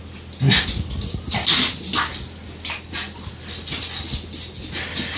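Dogs moving about on a tiled floor: faint scattered clicks and soft dog sounds.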